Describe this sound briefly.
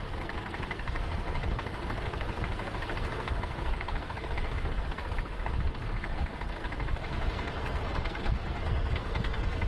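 Bukh Juno tractor's diesel engine running.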